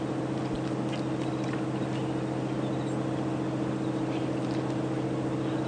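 Boat engine running at a steady cruising speed, a low even drone with faint scattered clicks over it.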